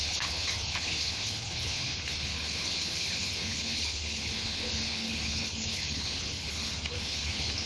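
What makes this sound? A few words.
ambient noise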